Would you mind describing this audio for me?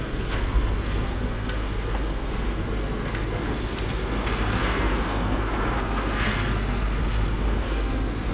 UK Supermarket Ambience
This is a snippet from the full length recording of my weekly shopping trip. This audio is just the bit where I was standing in the queue waiting.
Zoom H1, Roland In-Ear Mics, no filtering.
shopping, field-recording, uk